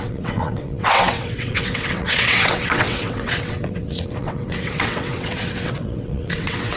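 Pages of a picture book being turned by hand: a few short paper swishes and rustles, the loudest about half a second in, with a hand brushing the pages flat.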